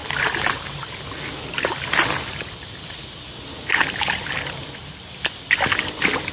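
Shallow muddy water splashing and sloshing as someone wades and works it with a long-handled stick: scattered short splashes, a sharp one about three and a half seconds in and several more close together near the end.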